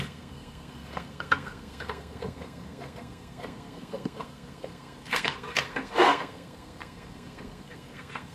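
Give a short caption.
Scattered clicks, knocks and rustles of hands working behind a car's front bumper, cinching down the ties that hold a toll transponder. The sounds are irregular, with a few louder knocks spread through.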